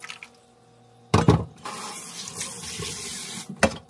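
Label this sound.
strained liquid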